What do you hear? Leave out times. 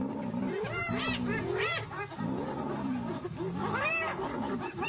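A clan of spotted hyenas mobbing lions: many overlapping calls that rise and fall in pitch, with deep lion growls underneath.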